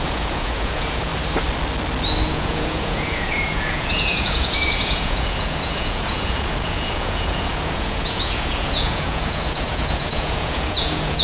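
Songbirds singing: fast trills of repeated high notes, then two quick downward-swept notes near the end, over a steady low background hum.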